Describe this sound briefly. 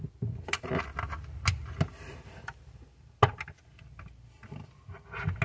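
Handling noise from a diecast model car: irregular clicks, knocks and light scrapes as it is turned over in the hand and set down on its wheels.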